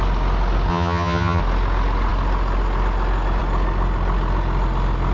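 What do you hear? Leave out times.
Schlüter Super 1250VL tractor's diesel engine running steadily while pulling a vacuum slurry tanker that is spreading. The engine's deep steady drone comes with a rushing hiss from the slurry spraying out of the tanker's splash plate.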